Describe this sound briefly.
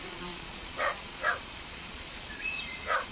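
Steady high-pitched insect buzzing, with about a dozen short sharp chirps scattered through and a few brief rising calls.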